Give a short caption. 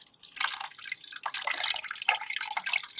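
Close-up handling sounds in an aluminium tray: a quick run of sharp taps and clicks.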